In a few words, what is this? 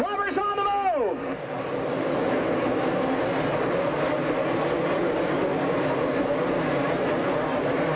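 motorcycle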